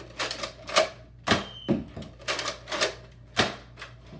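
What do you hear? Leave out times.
Nerf blasters firing foam darts: about a dozen sharp clicks and snaps at an irregular pace.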